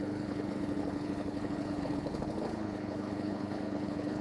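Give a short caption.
Briggs & Stratton Classic push-mower engine running steadily at speed.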